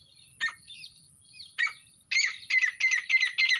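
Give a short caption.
Grey francolin calling: a few short, scattered calls.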